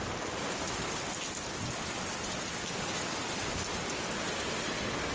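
Heavy rain falling steadily in a storm, hitting a soaked wooden deck, with faint ticks of single drops.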